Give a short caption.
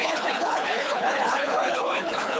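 Crowd chatter: many voices talking over one another at once, steady and loud, with no single speaker standing out.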